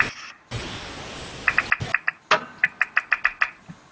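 A short laugh, then from under two seconds in an irregular run of a dozen or more sharp clicks over about two seconds, coming over a video call's audio. It is a stray noise on one caller's microphone line that the others can't place.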